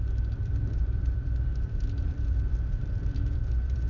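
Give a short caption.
Steady low rumble of a high-speed train at cruising speed, heard from inside the passenger car, with a constant high tone running through it.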